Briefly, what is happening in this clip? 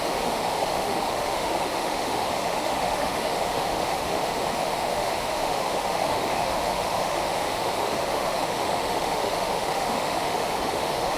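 Small mountain stream flowing steadily over a rocky bed, a constant even rush of water.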